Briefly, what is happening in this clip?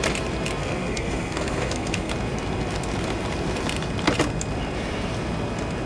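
Hands untwisting wire twist ties and handling a plastic action figure in its cardboard packaging: scattered small clicks and rustles over a steady background hiss.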